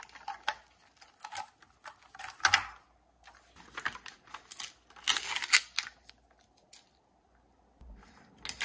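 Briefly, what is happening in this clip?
Thin plastic wrap being peeled and torn off a plastic Mini Brands capsule by hand, crinkling in irregular short bursts with pauses between, along with occasional light clicks of the plastic capsule being handled.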